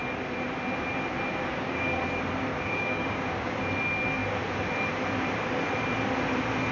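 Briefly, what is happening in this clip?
Coach bus engine running steadily.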